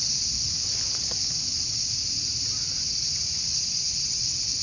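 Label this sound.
insects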